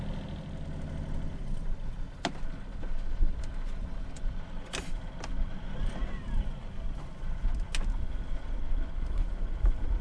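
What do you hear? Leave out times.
Sailing yacht's inboard diesel engine running at idle.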